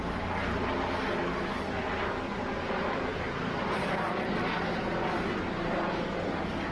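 Sheriff's helicopter running, a steady drone of engine and rotor.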